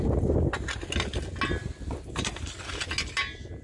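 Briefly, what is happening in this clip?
A knife cutting up a raw chicken on a metal tray.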